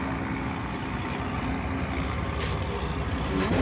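Ferry boat's engine running with a steady low drone under a constant rushing noise. A single sharp knock comes near the end.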